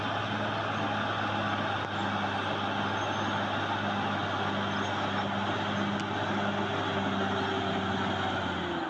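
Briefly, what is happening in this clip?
Caterpillar D6R XL bulldozer's diesel engine running steadily under working load.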